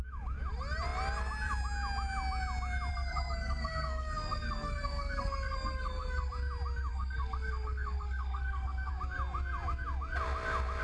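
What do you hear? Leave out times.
Fire truck siren sounding a fast yelp over the rumble of the truck's diesel engine.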